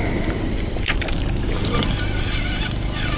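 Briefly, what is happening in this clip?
Spinning-rod cast on a pond.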